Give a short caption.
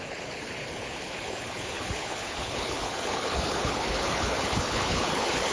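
Fast mountain river running over rapids.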